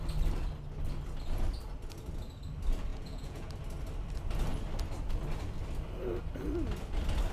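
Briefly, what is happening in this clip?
Cabin of a moving paratransit minibus: a steady low road-and-engine rumble under constant rattling, knocking and creaking from the bus body as it rolls over the street.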